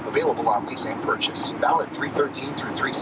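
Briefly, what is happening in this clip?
Steady road and engine drone inside a moving car, with indistinct talking over it.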